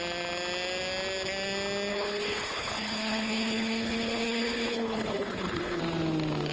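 Racing kart engine heard from onboard, its pitch climbing slowly as the kart accelerates along a straight. About five seconds in it drops off as the kart slows into a corner, then begins to rise again near the end.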